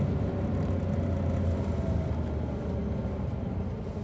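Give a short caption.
Caterpillar C13 diesel engine of an MCI D4500CL coach, heard from on board while the bus is under way.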